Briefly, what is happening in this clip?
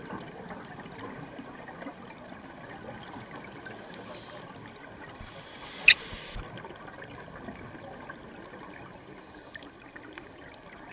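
Underwater ambience picked up by a dive camera in its housing: a steady watery hiss, broken by a scuba regulator's breathing.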